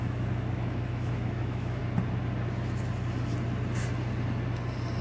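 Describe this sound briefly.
Steady low hum with an even hiss from a running machine, unchanging throughout.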